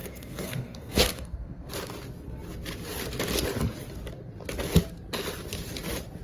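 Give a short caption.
Tissue paper crinkling and a cloth shoe dust bag rustling as hands handle the packaging in a shoe box: irregular rustles with a few sharper crackles.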